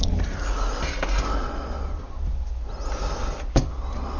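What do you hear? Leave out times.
Handling noise as the camera is picked up and repositioned: rubbing and rustling on the microphone, with a few sharp knocks.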